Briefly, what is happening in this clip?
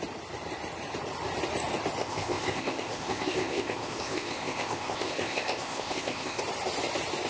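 Blue ICF passenger coaches of an Indian Railways express train running past close by at speed.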